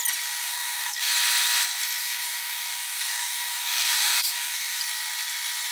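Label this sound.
belt sander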